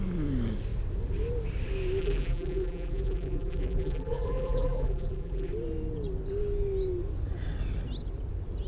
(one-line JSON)
{"title": "Unnamed Road, Louth, UK - grey seals soundscape ...", "date": "2019-12-03 10:08:00", "description": "grey seals soundscape ... generally females and pups ... bird calls ... pied wagtail ... starling ... chaffinch ... pipit ... robin ... redshank ... crow ... skylark ... curlew ... all sorts of background noise ...", "latitude": "53.48", "longitude": "0.15", "altitude": "1", "timezone": "Europe/London"}